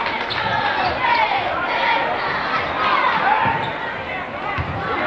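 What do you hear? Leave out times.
Basketball bouncing on a hardwood gym floor amid crowd chatter in a large echoing gym, with short squeaks of sneakers on the court.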